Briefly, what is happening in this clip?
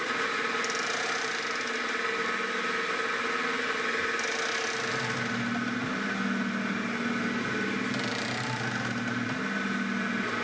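Steady mechanical hum of fish cake–making machinery: the automatic frying line and mixers run continuously.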